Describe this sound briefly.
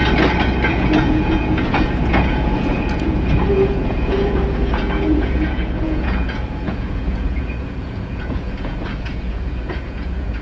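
Small diesel shunting locomotive running at low speed as it hauls a short train of wagons, its engine a steady low drone, with the wheels clicking over rail joints and giving short squeals as the train passes.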